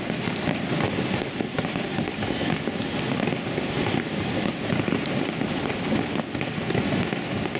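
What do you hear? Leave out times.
Aerial firework shells bursting over the harbour in a continuous barrage of bangs, one hard on another.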